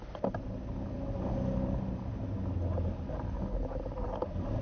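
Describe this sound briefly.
Motorcycle engine running while riding, its pitch rising and falling as the speed changes, with wind rumbling on the microphone.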